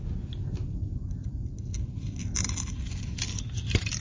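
Light clicks and rattles of a 3D-printed plastic pulley joint being handled and turned over in the hands, starting about halfway through.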